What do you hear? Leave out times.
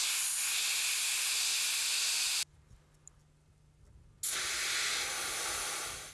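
Compressed air hissing out of a 4x4's tyre valve as the tyre is let down from 2.8 to about 2.2. The air is released in three bursts.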